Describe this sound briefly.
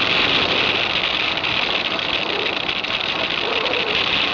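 Suzuki DR650 single-cylinder engine running at speed on a gravel track, largely covered by a steady rush of wind on the microphone.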